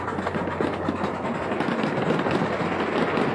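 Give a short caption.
Gauge 1 model train coaches rolling past, their wheels making a rapid, crackling run of clicks on the track that grows louder.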